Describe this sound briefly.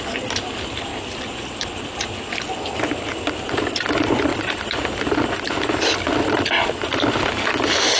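Close-up eating sounds of a man eating grilled fish with his hands.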